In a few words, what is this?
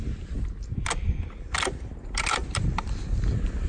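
suppressed rifle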